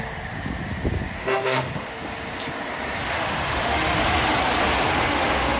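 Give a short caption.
Heavy Scania trucks driving past, engines and tyres running.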